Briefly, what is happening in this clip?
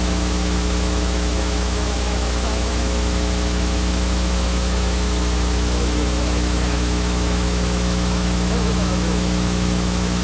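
Steady mains hum with a steady hiss and no game sound: only the hum and noise of a silent stretch of the audio track.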